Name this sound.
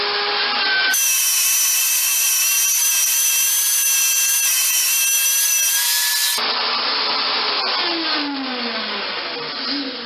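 router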